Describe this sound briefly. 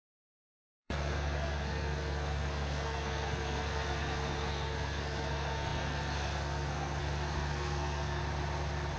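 Heavy equipment engines running steadily.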